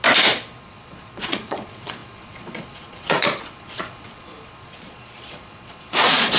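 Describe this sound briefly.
Sandpaper on a hand-held wooden sanding block rubbed along a wooden board.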